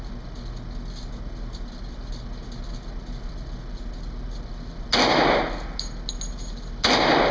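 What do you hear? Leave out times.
Ten single shots from a .45-caliber handgun in an indoor range, each with a short echo.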